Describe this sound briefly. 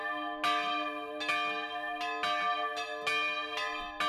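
Bronze church bells swinging and ringing together in a full peal, heard up close in the belfry.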